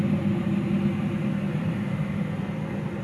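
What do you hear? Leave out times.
Donuts shallow-frying in hot oil in a frying pan: steady sizzling and bubbling, under a steady low rumble.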